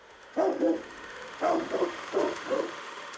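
A dog barking six times in three pairs of two, over a faint steady drone, as the sound of a studio logo intro; the sound fades out after the last pair.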